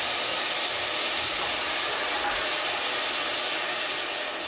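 Red wine sizzling and hissing as it hits a hot stainless sauté pan of sautéed onions and garlic, boiling off in a steady hiss that fades slowly toward the end.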